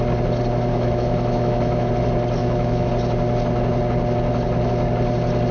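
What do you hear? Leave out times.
Drill press running at a steady speed, a constant hum with several fixed tones, as a file is held against a spinning plastic Pinewood Derby wheel to shave it thinner, with a faint scraping under the hum.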